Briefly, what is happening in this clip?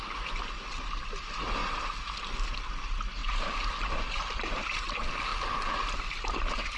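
Water sloshing and splashing against a steady low rumble.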